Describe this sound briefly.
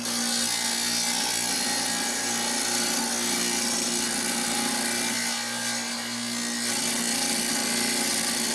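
Kobalt wet tile saw running, its blade grinding through a firebrick as the brick is pushed along the table. The sound steadies.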